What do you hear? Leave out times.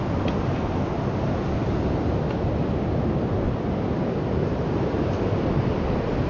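Whitewater river rapids rushing: a loud, steady roar of moving water.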